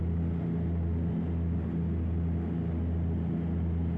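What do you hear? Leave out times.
Propeller airliner heard from inside the cabin in level flight.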